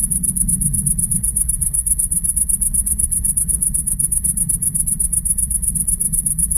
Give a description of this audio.
lonely cricket at night, aircraft crossing. Since some years, aircrafts from/to Frankfurt can be heard all the time due to increased traffic and cheap fares, (Sony PCM D50, Primo EM172)